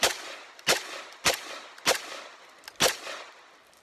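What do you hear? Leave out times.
Radical Firearms AR-15 pistol firing.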